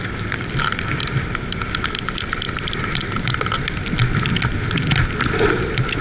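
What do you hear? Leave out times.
Snowboard sliding through deep powder snow: a steady, quiet hiss of snow with many small crackles and knocks.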